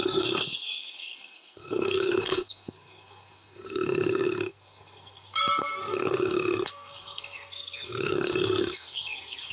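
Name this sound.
buffalo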